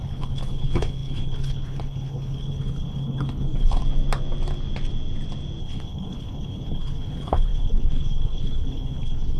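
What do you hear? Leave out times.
Raccoon chewing and crunching food, with scattered small clicks and a few soft thumps as it eats and shifts about. Underneath run a steady low hum and a steady high tone.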